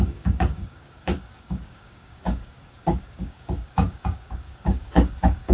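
Ink pad dabbed again and again onto a rubber stamp to ink it: a run of short, irregular taps, two or three a second.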